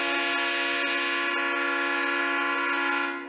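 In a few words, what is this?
train horn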